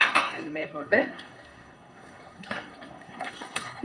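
Metal ladle clinking and scraping against a stainless-steel pressure cooker pot as curry is stirred, with a few sharp clinks in the second half.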